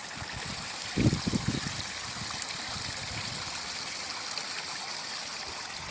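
Rainwater running in a shallow stream along a concrete footpath, backed up by a blocked drain: a steady rushing of flowing water, with a few low thumps near the start and about a second in.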